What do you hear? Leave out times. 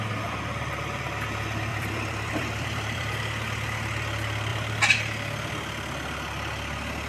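Diesel engine of a Case 851EX backhoe loader running steadily as it pulls a towable concrete mixer hooked to its bucket.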